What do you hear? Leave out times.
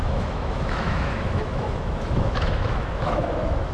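Wind rushing over an action camera's microphone on a moving bicycle: a steady, buffeting low rumble with scattered faint ticks.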